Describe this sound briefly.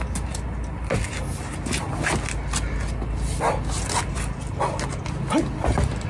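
Shoes stepping and scuffing on stone patio slabs during a kung fu staff form, with scattered short taps and a few sharp knocks.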